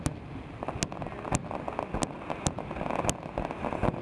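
Fireworks display: about seven sharp bangs of bursting aerial shells, roughly every half second, over a dense continuous crackle of crackling stars.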